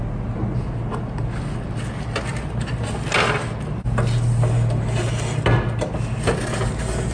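Handling sounds as a portable stove in a non-woven fabric dust bag is lifted out of its plastic carrying case: soft rustling of the bag, with two sharp plastic knocks, one about three seconds in and one about two seconds later.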